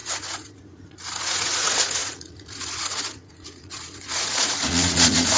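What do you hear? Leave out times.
A plastic oven-roasting bag crinkling and rustling in about seven bursts as it is handled and opened by hand.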